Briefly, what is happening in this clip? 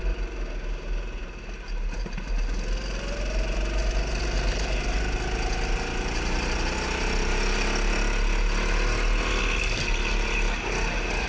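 Go-kart engine running under throttle while driving, its pitch rising and falling repeatedly as the kart speeds up and slows for corners.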